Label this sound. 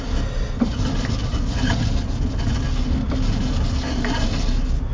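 lathe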